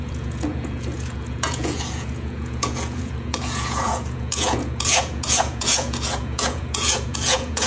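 A silicone spatula scrapes and stirs soaked mung dal frying in oil and spice paste in a metal pan, over a steady low hum. The strokes grow louder and come at about two a second in the second half.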